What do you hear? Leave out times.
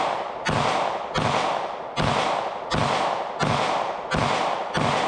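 SIG P365 XMacro TacOps 9mm pistol fired in rapid succession.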